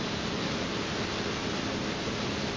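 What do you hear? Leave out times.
Samp BM 630 D double twist bunching machine running: a steady, even rushing noise over a low, constant hum.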